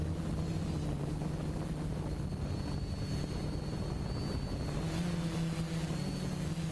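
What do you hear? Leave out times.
Quadcopter's electric motors and propellers buzzing steadily, recorded from the onboard camera, the pitch shifting up and down with the throttle.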